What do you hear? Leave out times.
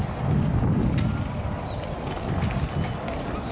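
Outdoor park ambience.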